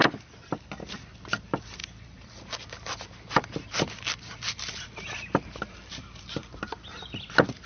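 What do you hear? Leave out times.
Cleaver slicing a banana blossom on a round wooden chopping board.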